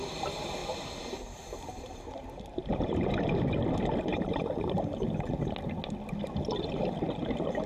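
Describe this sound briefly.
Scuba diver breathing through a regulator.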